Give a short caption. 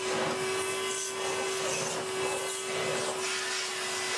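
Vacuum cleaner running with a steady motor whine as its floor head is pushed over carpet.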